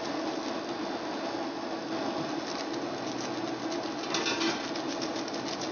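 Crinkling of a seasoning sachet as it is shaken and squeezed out over instant noodles, rustling most loudly a little over four seconds in. A steady low hum runs underneath.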